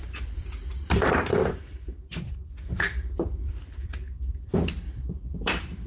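Scattered clicks, taps and knocks of hand tools and a lithium-ion battery cell pack handled on a wooden workbench, a pointed metal tool prying at the pack's nickel cell strips. The loudest are two knocks about a second in, with sharp clicks later on.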